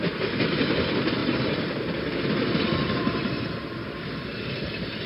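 Train running on rails: a steady rumble of carriage wheels on track.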